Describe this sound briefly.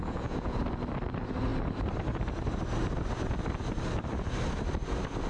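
Steady wind rush, road noise and engine drone of a car at highway speed, heard from inside the car, with wind buffeting the microphone.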